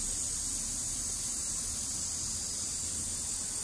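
Steady high-pitched hiss with a low rumble beneath it.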